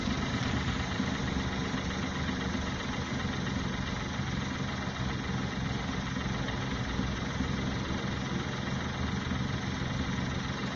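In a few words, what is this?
engine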